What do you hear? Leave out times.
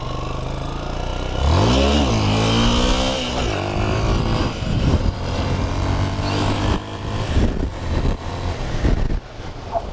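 Motorcycle engine under way.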